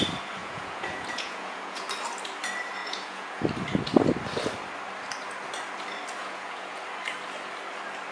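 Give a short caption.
Eating sounds: light clinks of a spoon against a dish, a couple of them ringing briefly, with two short low bursts close to the microphone, over a steady faint hum.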